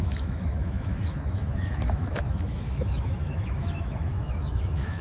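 Birds chirping and calling in short, scattered notes over a steady low rumble.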